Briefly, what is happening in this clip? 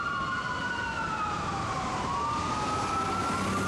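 A fire engine's siren sounding as it approaches.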